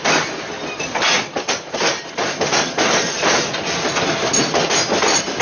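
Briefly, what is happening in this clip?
Metre-gauge freight train wagons rolling past close by, their wheels clicking and clattering over the rail joints with many sharp knocks.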